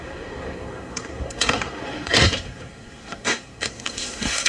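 A door shutting with a single bang about two seconds in, among a few lighter clicks. Sheets of paper rustle as pages are turned near the end.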